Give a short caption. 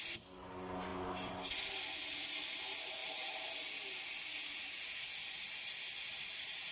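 Compressed air blowing through a nozzle into an open engine coolant passage, a loud steady hiss as it forces coolant out of the block.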